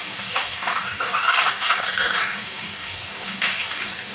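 A spoon scraping thick yoghurt out of a plastic tub, a scratchy scraping densest about halfway through, with a few light clicks of spoon on tub.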